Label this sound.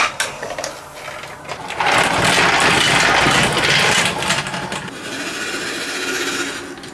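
marbles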